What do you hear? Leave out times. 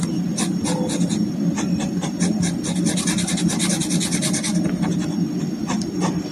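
Felt-tip sketch pen scribbling in quick short strokes on a wooden ice-cream stick, colouring in black.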